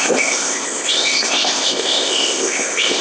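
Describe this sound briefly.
Forest insects droning high and steady, the tone wavering slowly, with short bird chirps coming and going over it and a few small clicks.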